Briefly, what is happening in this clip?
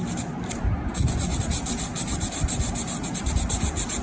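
Deli felt-tip marker scratching back and forth across paper, colouring in an area with quick strokes, with occasional soft low thumps.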